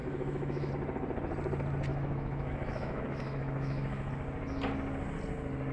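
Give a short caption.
An engine running steadily with a low hum whose pitch shifts slightly now and then.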